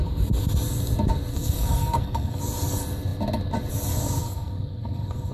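Fingers rubbing and pressing a vinyl wheel-stripe decal down onto a motorcycle rim, a faint rubbing that comes and goes. There are a few dull knocks in the first second and a half.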